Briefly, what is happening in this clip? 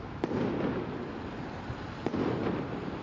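Fireworks display.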